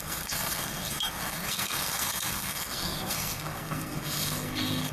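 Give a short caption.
Plastic-gloved hands handling raw shrimp in an aluminium basin: soft crinkling and rustling with a few sharp clicks.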